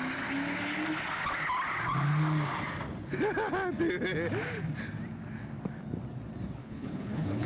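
Fox-body Ford Mustang notchback doing a burnout: the engine revs hard under loud tyre squeal for about three seconds. It then eases off, with a few short wavering squeals, and goes quieter as the car rolls away.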